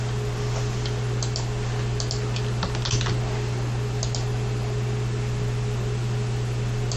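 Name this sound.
computer keyboard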